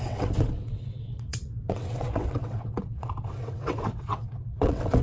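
A cardboard mailer box being opened by hand: tearing and crinkling of the packaging, with a few sharp knocks, the loudest pair near the end.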